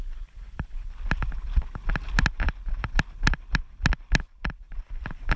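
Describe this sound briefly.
Paintball markers firing.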